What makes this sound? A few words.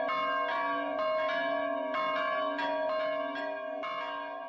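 church bell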